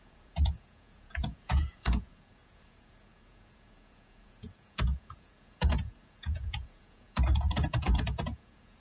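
Computer keyboard typing: short runs of keystrokes with pauses between them, and a quicker, denser run about three-quarters of the way through.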